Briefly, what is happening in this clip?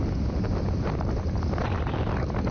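Motorcycle riding at highway speed: steady wind buffeting on the microphone over the bike's engine and road noise.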